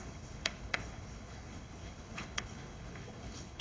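Chalk writing on a blackboard: faint scratching strokes with a few light taps, the sharpest tap just before the end.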